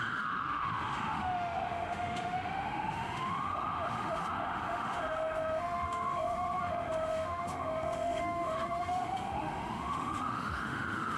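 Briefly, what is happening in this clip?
A helicopter passes overhead with a steady noisy rotor sound.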